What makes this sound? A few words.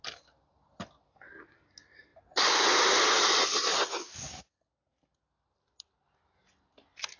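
air hose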